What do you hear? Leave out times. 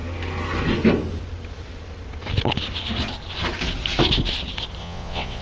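Pickup truck toolbox lid shut with a loud thud.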